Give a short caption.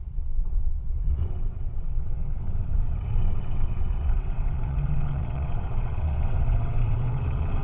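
2014 Toyota Tundra's 4.6-litre V8 through a stainless straight-pipe exhaust that replaces the stock muffler, running while the truck drives.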